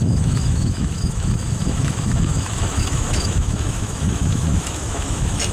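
Wind and ride noise rumbling on the microphone of a moving bicycle, over a steady high drone of insects in the meadow. A fainter repeated insect chirp comes a few times a second and fades out about halfway through.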